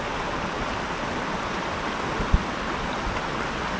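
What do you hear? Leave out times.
Shallow stream running over rocks, a steady rushing of water.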